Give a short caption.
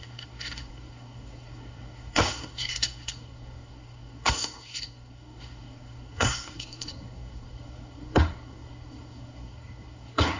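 Steel throwing knives, thrown no-spin, striking a wooden target one after another.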